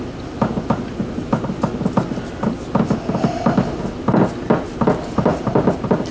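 Hands pressing and patting a raw ground beef and pork mixture into a glass loaf pan: a run of short, soft taps and squishes, a few a second, loudest about halfway through.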